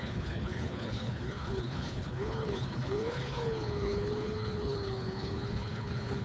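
Electric brushless motors and twin propellers of a Banana Hobby V-22 Osprey RC tiltrotor (4S LiPo powered) whining in flight overhead. The pitch dips and rises several times in the first half, then holds steady.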